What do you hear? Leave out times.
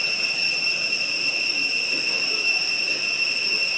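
Cicadas droning in the trees: one steady, high-pitched buzz that holds without a break, with a faint click or two.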